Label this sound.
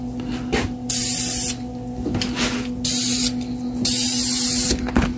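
spray paint can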